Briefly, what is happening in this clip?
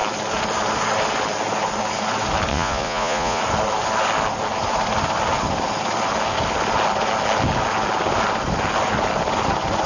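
Sikorsky VH-3D Sea King (Marine One) helicopter running with its main rotor turning, its twin turbine engines giving a steady loud noise with a high whine.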